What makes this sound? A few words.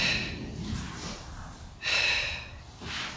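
breathing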